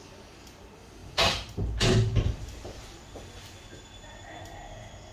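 Two sudden knocks or bumps, about a second and a half and one and a half seconds in, the second heavier and deeper, over faint room tone.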